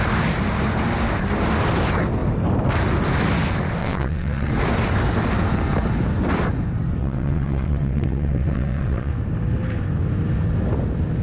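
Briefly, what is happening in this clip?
Snowmobile engine running at speed through deep snow, its pitch rising and falling with the throttle, mixed with repeated bursts of rushing noise from wind and snow spray.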